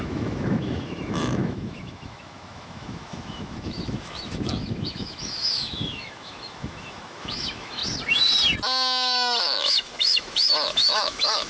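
Blue-footed boobies calling: scattered high calls, then one louder, drawn-out call about eight and a half seconds in, followed by a quick run of short high calls.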